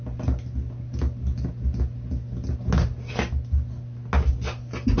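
Utility knife cutting and scraping dried Shoe Goo squeeze-out off the edge of a shoe's rubber sole: scattered small scrapes and clicks, the loudest about three seconds in and a denser run near the end, over a steady low hum.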